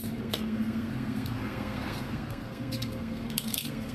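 Scattered small metallic clicks and taps as locking pliers clamped on a rusty foot-pump spring are handled and a second hand tool is brought to it, over a faint steady low hum.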